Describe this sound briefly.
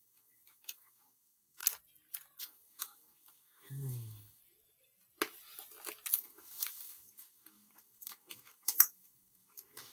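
Close-up chewing of milk chocolate with almonds: irregular crunching and small clicks as the almonds break between the teeth.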